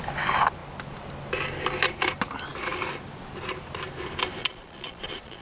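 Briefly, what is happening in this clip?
Thin metal scraping, rubbing and clicking as a small aluminium baking tray is slid into a tin-can oven and the can's cut lid is handled.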